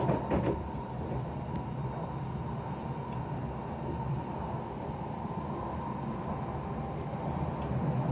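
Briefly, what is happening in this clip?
SMRT C151 Kawasaki Heavy Industries metro train running at speed, heard from inside the car.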